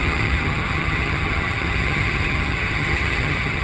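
Steady wind rushing over the microphone of a body-mounted action camera in flight, an even hiss over a low rumble.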